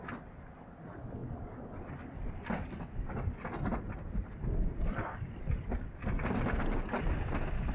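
Wind buffeting the camera microphone, with tyre rumble and knocks from an electric bike riding along a tarmac towpath. The rumble grows louder about six seconds in as the bike picks up speed.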